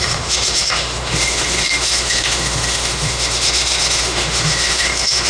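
Small wire brush scrubbing a solvent-soaked AR-15 bolt carrier in faint, intermittent scratchy strokes.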